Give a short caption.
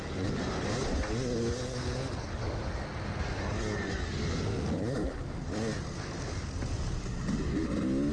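Yamaha YZ250 two-stroke motocross bike ridden hard, its engine note climbing as the throttle is opened and falling off when it is shut, again and again.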